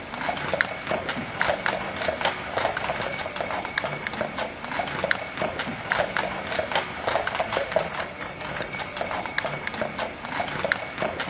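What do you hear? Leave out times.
Horse hooves clip-clopping in a steady, unbroken rhythm.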